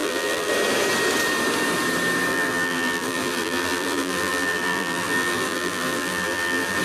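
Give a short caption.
Vintage Hoover Deluxe Model 66 upright vacuum cleaner running steadily over carpet, a high motor whine over the rush of its fan, with its motor driving a CWP brushroll.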